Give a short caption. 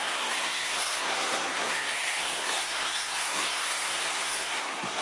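1/8-scale brushless electric RC buggies running on a dirt track: a steady whir of motors and geared drivetrains, with faint whines that rise and fall as the cars speed up and slow down.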